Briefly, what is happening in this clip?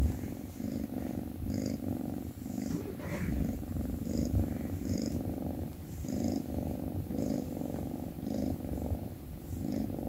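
Black Oriental kitten purring steadily and close up while being stroked.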